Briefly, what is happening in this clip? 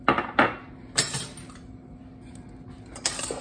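A utensil clattering and scraping against a mixing bowl in four short bouts as sliced vegetables are tossed with oil and fajita seasoning.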